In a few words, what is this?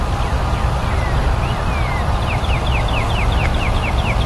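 bird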